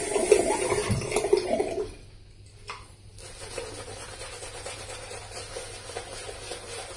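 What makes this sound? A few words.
shaving brush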